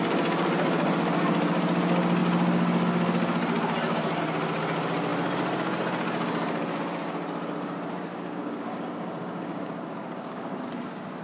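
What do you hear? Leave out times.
Street traffic.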